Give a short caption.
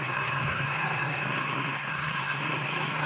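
Small petrol engine of a power weeder (mini tiller) idling steadily, having started on the first pull after standing unused for five to six months.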